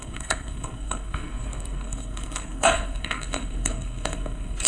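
Light clicks and taps of plastic packaging being handled as a small headphone adaptor is worked out of its clear plastic tray, with two sharper snaps about two and a half and four and a half seconds in.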